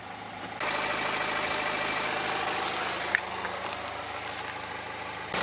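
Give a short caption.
Plastic toys, toy robots and interlocking plastic pieces, cracking and crunching under a slowly rolling car tyre in about six separate bursts. A car engine runs steadily underneath, its hum stepping abruptly up and down between the bursts.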